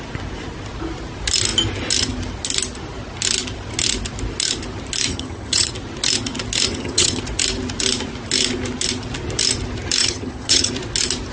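Socket ratchet clicking as it is swung back and forth, tightening a bolt in the end cap of an electric trolling motor's housing. Sharp clicks, about two a second, begin about one and a half seconds in.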